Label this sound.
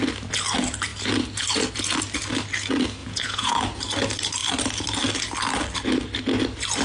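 ice chewing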